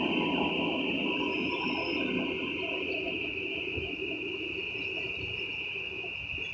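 Kubota combine harvester's engine running, growing fainter as the machine moves away, over a steady high-pitched insect buzz.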